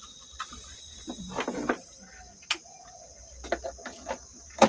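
Steady high-pitched insect chirring, like crickets, with scattered faint clicks and knocks of cables being handled; the sharpest click comes near the end.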